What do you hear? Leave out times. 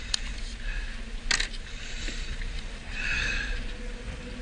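A few sharp clicks and scrapes of metal fishing pliers and a jig being handled, over a steady low rumble of wind and water around a small boat.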